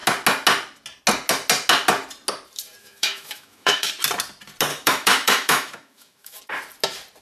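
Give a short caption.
A hammer striking thin steel sheet in quick runs of several blows.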